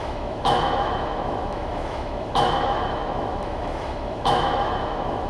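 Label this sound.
hockey shot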